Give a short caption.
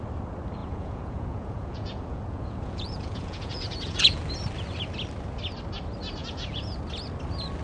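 A flock of Eurasian tree sparrows chirping as they settle to roost at dusk.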